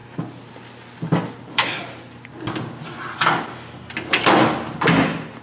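Steel drawers of a Harbor Freight rolling toolbox cart being slid in and out on their slides, knocking at their stops about six times. The drawers still roll after the cart tipped forward and landed on them.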